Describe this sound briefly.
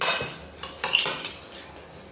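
Metal spoons clinking and scraping on ceramic plates as people eat rice and minced meat, with a few sharp clinks.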